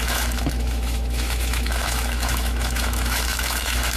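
Small plastic bags of diamond-painting drills crinkling as they are handled and sorted, a dense run of light crackles throughout.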